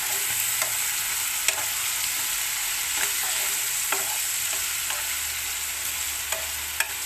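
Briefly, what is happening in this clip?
Ground pork and onions sizzling steadily in a frying pan while a metal spoon stirs through it.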